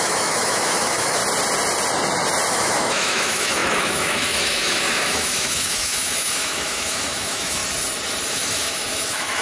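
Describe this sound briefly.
Oxy-fuel cutting torch hissing steadily. It burns first as a yellow flame.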